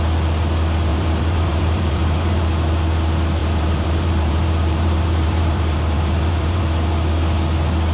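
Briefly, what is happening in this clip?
Single-engine light aircraft's piston engine and propeller droning loudly and steadily in level cruise flight, with a deep hum and a steady overtone above it.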